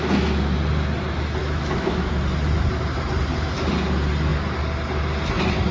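Engine running steadily with a low, even hum.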